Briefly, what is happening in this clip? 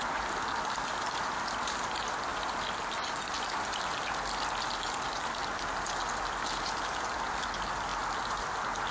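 European badgers foraging and chewing food off the grass.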